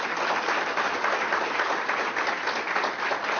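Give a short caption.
Audience applause.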